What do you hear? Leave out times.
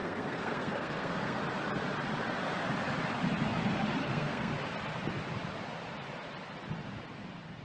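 Steady rushing of surf breaking along a beached ship's hull.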